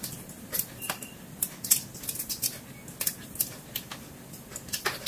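Shrimp shells being peeled by hand: a sparse series of small, sharp cracks and clicks, the loudest near the end.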